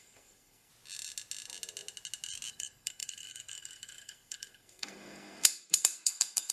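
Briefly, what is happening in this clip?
Short runs of electric arc welding on a small steel lock case, a dense crackle full of sharp clicks, broken by pauses. Later a long stretch of a steel file rasping back and forth over the lock's steel parts.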